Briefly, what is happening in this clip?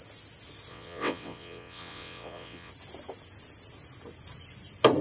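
Steel shovel scooping sheep manure and knocking against a wheelbarrow tray: three sharp knocks.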